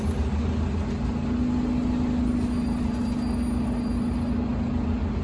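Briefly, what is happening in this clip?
Scania OmniCity double-decker bus heard from inside the upper deck: a steady diesel engine hum with road noise as the bus drives along.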